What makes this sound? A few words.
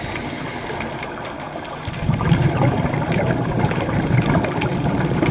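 scuba bubbles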